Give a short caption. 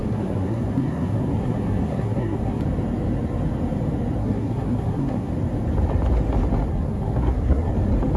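Airbus A321-231 cabin noise on landing.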